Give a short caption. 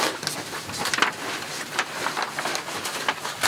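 Sheets of paper rustling and crinkling as documents are unfolded and leafed through, with irregular crackles and a few sharper snaps.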